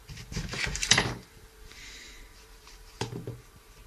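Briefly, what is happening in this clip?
Knocks, clicks and scraping from a homemade bullpup rifle of board and wood being picked up and handled.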